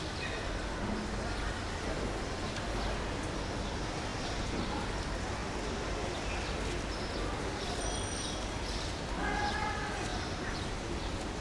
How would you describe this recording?
Uttara is a upper middleclass/ middleclass neighbourhood built near Dhaka internation airport, outside the main city area. This a summer afternoon recording, I was standing with the mic on a small street, off-main road.